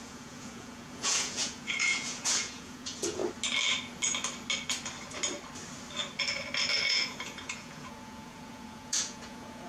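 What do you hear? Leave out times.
Metal clinks and taps as an aluminium water pump and its bolts are handled and set against a Mazda 1.8L engine block.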